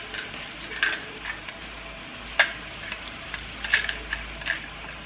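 Light, irregular clicks and taps from a small clockwork toy car chassis being handled and turned over in the fingers.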